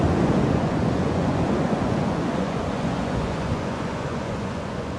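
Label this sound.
ocean waves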